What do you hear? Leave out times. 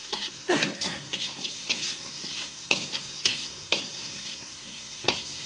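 Flat metal spatula scraping and clanking against an iron kadhai while chicken, onion and garlic sizzle in hot oil.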